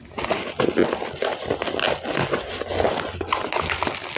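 Black plastic shipping bag crinkling and crackling in irregular bursts as it is handled and pulled open, starting about half a second in.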